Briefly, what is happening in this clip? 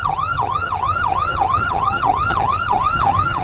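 Police escort siren: first a few slow wails rising and falling, broken by short blips.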